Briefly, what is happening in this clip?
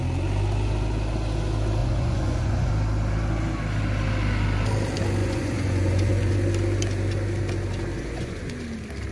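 JCB 3DX backhoe loader's diesel engine running under load while moving soil.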